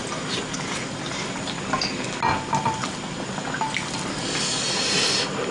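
Soft clinks of chopsticks against a ceramic bowl as ramen noodles are moved from the pan into the bowl, one brief ringing clink about two and a half seconds in. A soft breathy hiss comes near the end.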